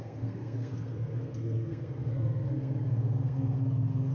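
Makera Carvera desktop CNC machine running, a steady low hum that grows gradually louder over the first few seconds as it moves its laser probe around the work area in a scan.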